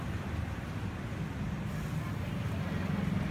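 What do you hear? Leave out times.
Steady roadside traffic noise with a continuous low engine hum.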